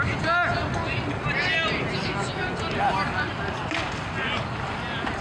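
Short voices calling out across the ball field, and one sharp pop about three and a half seconds in.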